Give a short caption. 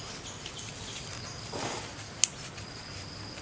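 A metal spoon clinking and scraping against a bowl and a banana leaf as sticky rice and jackfruit are spooned out, in scattered sharp taps. Behind it a steady high insect drone and a few short bird chirps.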